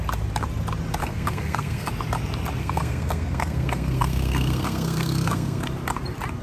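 A carriage horse's hooves clip-clopping on a paved street at a quick, even trot, several strikes a second, over a low steady rumble.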